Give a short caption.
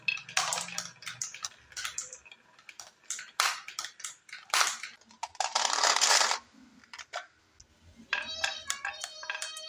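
Glass marbles rolling and clacking down a wooden marble-run track with carved S-curves and through plastic funnel chutes, a steady stream of quick knocks and clicks with a low rolling sound along the wood at times.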